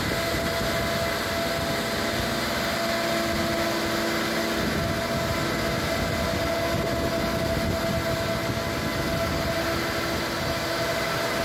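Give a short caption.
Mobile boat travel lift running as it carries a yacht in its slings: a steady engine hum with a held hydraulic whine.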